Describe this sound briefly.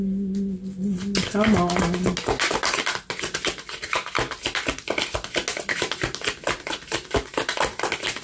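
Tarot deck being hand-shuffled.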